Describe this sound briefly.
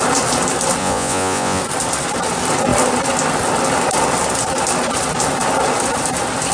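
Water spraying steadily from a Mira Advance ATL electric shower's head and spattering into the shower, the unit running at its maximum temperature setting as a stage of commissioning.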